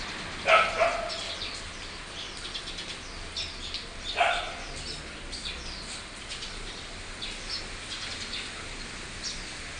永鎮廟, 壯圍鄉永鎮村 - In the temple
In the temple, Rainy weather, Traffic Sound
Sony PCM D50+ Soundman OKM II
Yilan County, Taiwan, 22 July 2014, ~10:00